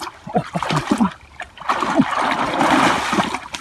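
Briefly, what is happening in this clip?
Muddy water splashing and sloshing as a person kneeling in a shallow pool gropes through it with both hands, feeling for fish in the mud.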